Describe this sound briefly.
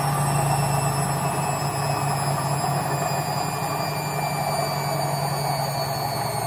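Logik L712WM13 front-loading washing machine on its final spin, slowing down. The motor whine falls steadily in pitch and the whole sound slowly gets quieter. Under the whine is the rumble of the drum's bad bearings.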